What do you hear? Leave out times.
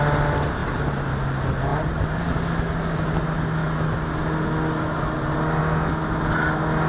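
Race car's engine heard from inside the cabin, running hard on track.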